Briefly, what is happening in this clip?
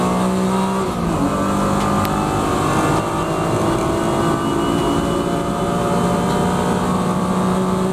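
In-car sound of a BMW E36 M3 Evo's straight-six racing engine pulling hard at full throttle.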